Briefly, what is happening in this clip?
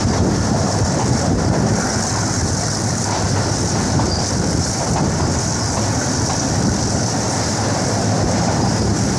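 Passenger train running on the rails, heard from inside a coach.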